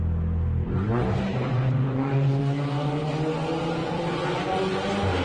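Audi S3's turbocharged 2.0-litre four-cylinder accelerating hard in a tunnel. The exhaust note rises sharply about a second in and keeps climbing slowly, then dips briefly near the end before climbing again.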